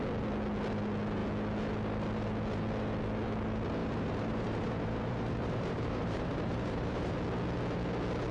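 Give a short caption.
Motorcycle engine running at cruising speed, heard loud from a camera mounted on the bike.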